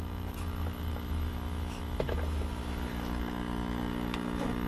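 Power-supply hum from the loudspeaker of a vintage tube TRF AM radio with the volume wide open, on reduced line voltage: a steady low hum with evenly spaced overtones, rising a little in level, with a few light clicks. The owner puts the hum down to the power supply lacking filter capacitance.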